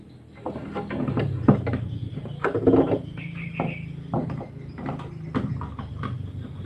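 Scattered clicks, knocks and light clattering of things being handled off-camera while the amplifier's power lead is plugged in, over a low steady hum.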